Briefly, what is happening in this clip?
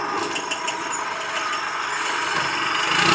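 Roadrunner hay squeeze's engine running as the machine drives. It fades early on.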